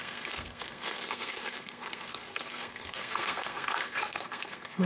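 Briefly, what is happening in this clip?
Brown kraft paper crinkling and crackling irregularly as hands bunch and twist it into a tight rope.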